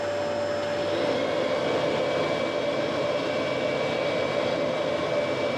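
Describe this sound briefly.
Two vacuum cleaners, an Electrolux UltraFlex canister and a Kirby G2000 upright, are switched on for a suction tug of war over a piece of pipe between their nozzles.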